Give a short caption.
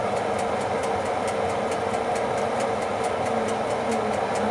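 Steady motor hum from a running kitchen appliance.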